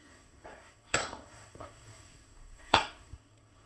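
Stainless steel stand-mixer bowl being handled, with two sharp metallic knocks, one about a second in and one near three seconds, and a few faint taps between them.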